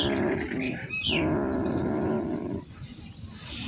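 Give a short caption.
German Shepherd puppies whimpering and whining.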